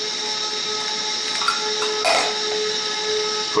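Variable pipette dispensing a drop onto an agar plate: a single sharp click about two seconds in, over a steady hum with a faint high whine.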